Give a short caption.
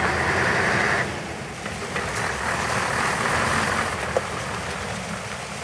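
Scania R144 truck's 14-litre V8 diesel running while the truck drives about. The engine noise swells and falls several times as it accelerates and eases off.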